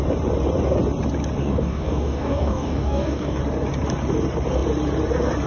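Motorcycle engine running steadily while riding, with a low hum and wind buffeting the microphone.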